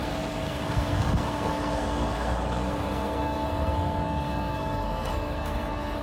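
Hyster J50AS battery-electric forklift running, its drive and hydraulic motors giving a steady whine of several held tones as it moves slowly.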